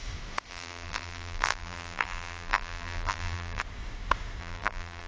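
Hand claps keeping a steady beat for dancing, about two claps a second.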